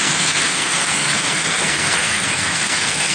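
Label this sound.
rain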